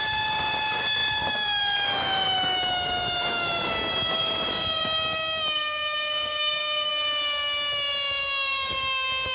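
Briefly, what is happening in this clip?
Electric ducted-fan motor of an RC F-16 model jet whining under a thrust test.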